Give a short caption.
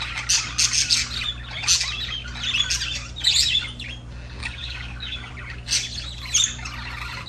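Pet budgerigars warbling and chattering without a break.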